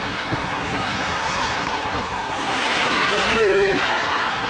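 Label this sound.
wind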